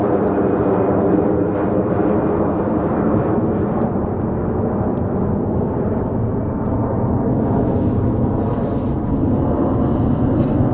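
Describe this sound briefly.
Boeing 737-500's CFM56 turbofan engines at departure power: a steady jet roar, with faint whining tones slowly falling in pitch as the airliner moves away.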